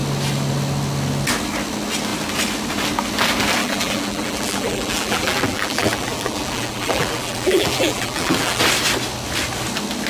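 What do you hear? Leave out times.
Maltese puppies scampering and tussling on a plastic drop cloth.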